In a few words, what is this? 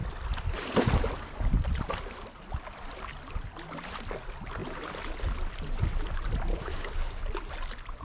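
paddling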